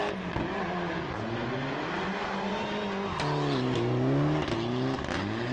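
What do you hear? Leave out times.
Turbocharged Mitsubishi Lancer Evolution rally car sliding through a tarmac corner, its engine revving up and dropping again and again as the driver works the throttle and gears, with a few sharp cracks.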